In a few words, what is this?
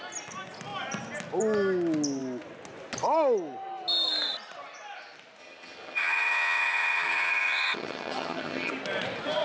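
scoreboard buzzer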